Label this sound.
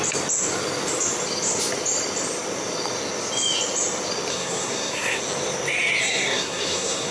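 animal call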